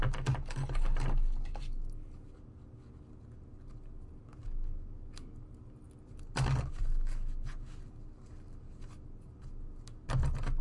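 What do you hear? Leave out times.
Close paper-crafting handling sounds: card stock and ribbon rustling and sliding on the craft mat, with scissors snipping ribbon and a few sharp clicks and taps at irregular moments.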